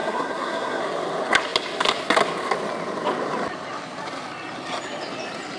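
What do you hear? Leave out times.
Skateboard wheels rolling on concrete.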